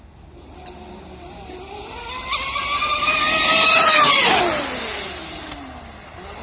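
TFL Zonda radio-controlled speedboat running on its stock electric motors in a high-speed pass. A whine rises in pitch and grows louder as the boat approaches, loudest about three and a half seconds in along with the hiss of its spray. It then drops in pitch and fades as the boat runs away.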